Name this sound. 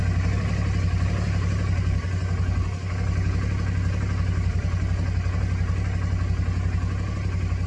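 motorcycle engine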